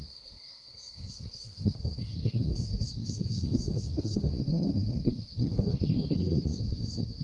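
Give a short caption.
A steady, high-pitched insect drone.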